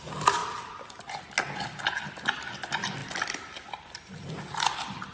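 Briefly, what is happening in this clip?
Giant panda chewing a bamboo shoot close to the microphone.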